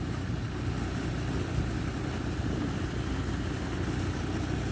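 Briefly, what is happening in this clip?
An engine running steadily at constant speed.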